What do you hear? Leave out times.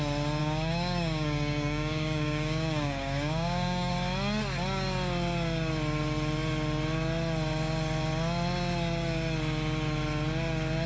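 Chainsaw cutting wood, its engine speed rising and falling under load, over the steady idle of a crawler dozer's engine heard from its cab.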